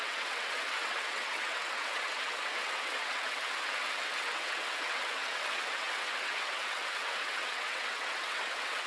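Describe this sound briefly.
A small rocky cascade of stream water pouring into a foaming pool: a steady, unbroken rush of white water.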